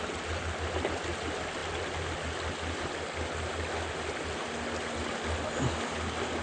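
Steady rush of river current flowing over a shallow riffle, with an uneven low rumble underneath.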